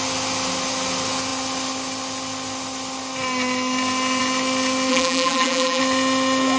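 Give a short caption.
Rat Rig KillerBee CNC machine milling aluminium.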